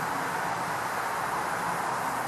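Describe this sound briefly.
Steady, even hiss of outdoor background noise.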